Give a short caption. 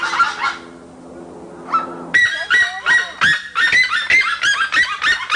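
Red-legged seriemas calling.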